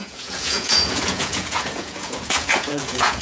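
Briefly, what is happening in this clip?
Footsteps scuffing on a concrete floor, with several sharp clicks and knocks.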